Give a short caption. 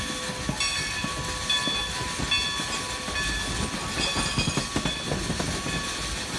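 Steam locomotive No. 90, a 2-10-0 Decapod, running, heard from beside the cab.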